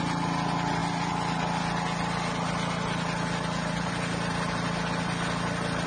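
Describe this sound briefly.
Small engine running steadily at one constant speed, driving a floating fish-feed pellet extruder while it turns out pellets.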